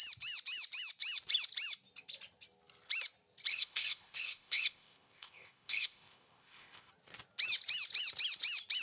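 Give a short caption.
Male brown-throated sunbird (kolibri kelapa) singing.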